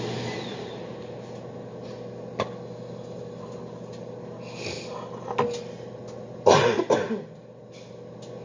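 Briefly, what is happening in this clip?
Kitchen handling sounds: scattered knocks and clatters of utensils and cupboard doors over a steady low hum.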